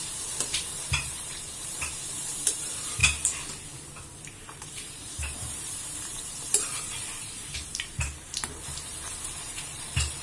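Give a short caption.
Poori deep-frying in hot oil in a kadai: a steady sizzle, with many short clicks and taps of a perforated steel skimmer against the pan.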